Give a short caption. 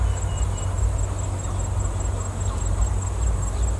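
Wind rumbling on the microphone, steady and gusting, over a faint steady high tone of insects.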